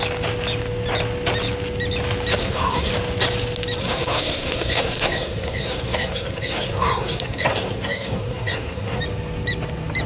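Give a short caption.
Night bush sounds: insects chirping in steady even pulses.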